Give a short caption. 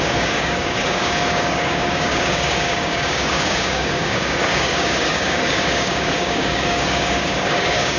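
Hammel NZS 700 D waste shredder running steadily, with a thin steady whine over a dense machine noise, while it discharges fine shredded waste into a truck bed.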